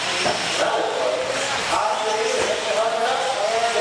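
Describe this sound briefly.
A pack of 4x4 short-course RC trucks racing on an indoor dirt track: a steady high hiss and whine of their electric motors and tyres on the dirt, with a voice talking over it.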